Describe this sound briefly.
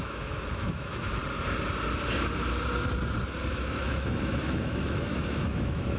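Motorcycle engine running at a steady cruise while riding, its tone drifting slowly up and down with speed, over a heavy low rumble. Picked up by a phone microphone held close to the rider's mouth.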